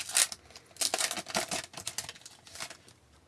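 A 2018-19 Upper Deck SP Authentic hockey card pack wrapper being torn open and crinkled by hand, in two main bursts of crackly tearing and rustling followed by a few smaller rustles.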